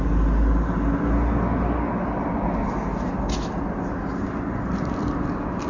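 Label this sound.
mosaic tiles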